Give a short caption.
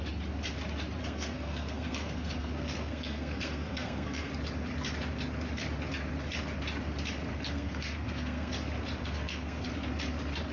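Mill machinery running steadily: a red mustard-oil expeller and belt-driven grinder giving a loud, constant low hum.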